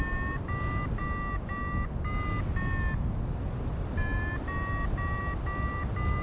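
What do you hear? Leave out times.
Paragliding variometer beeping in a quick train of short beeps whose pitch rises and falls with the climb rate, signalling lift in a thermal, breaking off briefly a few times. Wind rushes over the microphone underneath.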